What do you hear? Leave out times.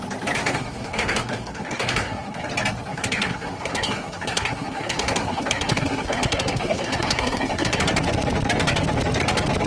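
Massey Ferguson 1035 three-cylinder diesel tractor engine running through a tall vertical John Deere silencer, a loud exhaust with a rapid, even beat.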